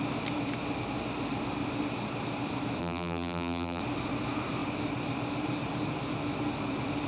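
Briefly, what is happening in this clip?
Steady night chorus of crickets and other insects: several high, unbroken trills layered together over a low steady hum.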